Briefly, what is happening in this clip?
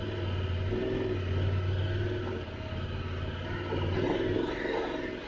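Adventure motorcycle engine pulling uphill, its revs swelling and easing with the throttle several times, over the crunch and scrape of loose gravel under the tyres. A few sharp knocks.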